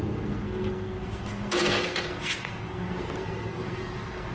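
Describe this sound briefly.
Stainless steel toilet flushed from a wall push-button.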